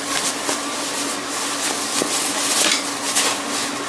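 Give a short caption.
Soft rustling and brushing of a seamless stretch tube scarf being twisted and rolled by hand.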